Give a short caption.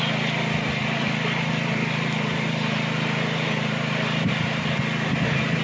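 A steady low hum throughout.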